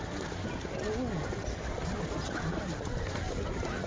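Indistinct voices of several people talking in the background outdoors, faint and unintelligible, over a steady noisy background with a few short clicks.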